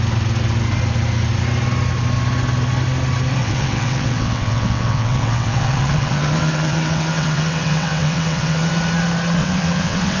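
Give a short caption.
Small vehicle's engine running steadily while towing loaded sleds over snow.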